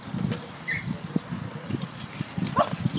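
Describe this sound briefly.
BMX bike riding on a concrete skate park: tyres rolling.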